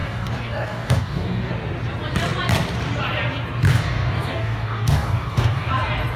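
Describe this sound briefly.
Volleyball rally on sand.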